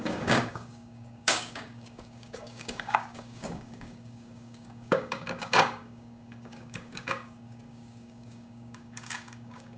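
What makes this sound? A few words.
lawn mower wheel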